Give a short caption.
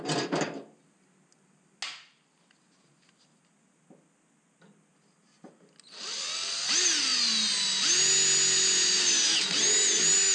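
A 20-volt cordless drill boring through the plastic go-kart tub.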